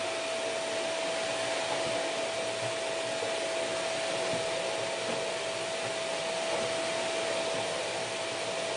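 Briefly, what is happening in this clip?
Vacuum cleaner running steadily over carpet: a constant rush of air with a steady whine held at one pitch, and a few faint clicks.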